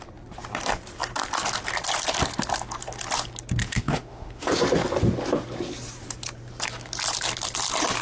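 Cardboard card box handled and opened, then a foil-wrapped Upper Deck Ingrained hockey card pack torn open, in a run of crinkling, tearing bursts that are loudest near the end.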